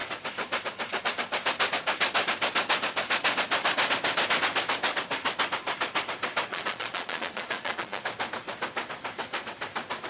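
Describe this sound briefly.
Steam locomotive working hard up a grade: rapid, regular exhaust beats throughout.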